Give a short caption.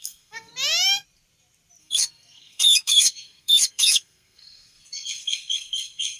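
Indian ringneck parakeets calling.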